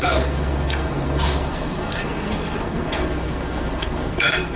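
Close-up eating sounds: wet chewing and lip smacking, with light clicks of cutlery on a plate and two sharper clicks near the end.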